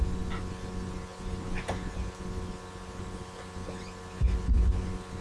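Scattered low thumps and rumbling under a steady low hum, with a brief high-pitched sound right at the start.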